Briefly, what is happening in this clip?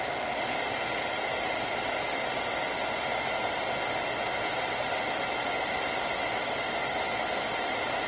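Revlon hand-held hair dryer running steadily, blowing hot air onto the canvas: a constant rush of air with a faint whine.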